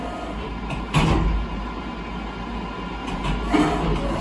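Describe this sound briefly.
Fadal VMC 15 CNC vertical mill running a Renishaw probing cycle: axis motors whirring as the machine moves the probe between touch points.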